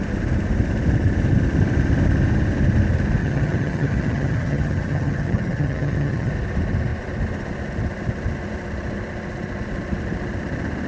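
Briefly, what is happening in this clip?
Motorcycle riding at road speed.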